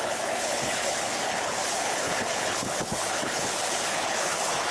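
EMD MP15DC diesel switcher locomotive running with its freight train: a steady noise of engine and steel wheels on the rails, with a few short low thumps.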